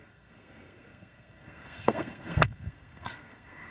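A 60-degree wedge swung in a three-quarter knockdown pitch shot, striking the golf ball off the turf: two short, sharp sounds about half a second apart a little past halfway, over a faint outdoor hush.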